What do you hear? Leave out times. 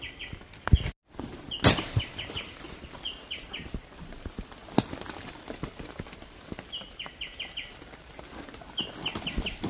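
Footsteps through forest undergrowth, with twigs and dry leaves crackling and snapping, while a bird calls over and over in short quick runs of high notes.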